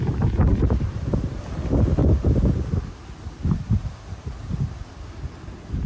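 Strong storm wind gusting and buffeting the microphone in irregular low rumbles, heaviest in the first three seconds and easing after.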